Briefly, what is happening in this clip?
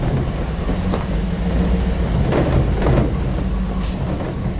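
Vehicle engine and cabin noise at low speed: a steady low hum, with several short knocks and rattles.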